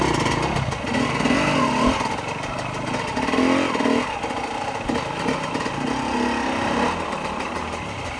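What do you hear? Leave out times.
Enduro dirt bike engine revving up and down in short bursts as it is ridden slowly over rocks, with knocks and clatter from the bike over the rough ground.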